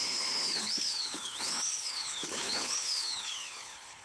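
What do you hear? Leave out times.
Oregon PowerNow 40-volt battery chainsaw cutting a fallen log. The electric motor's high whine dips in pitch as the chain bites and winds down each time the trigger is released.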